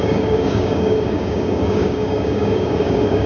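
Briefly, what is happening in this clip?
Inside an MRT metro carriage running along the track: a steady rumble of wheels and running gear, with constant tones ringing through it.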